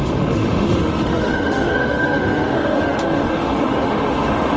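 Airbus A320's jet engines heard from inside the cabin: a loud, steady rumble with a whine that rises in pitch about a second in and then holds, as the engines spool up for take-off.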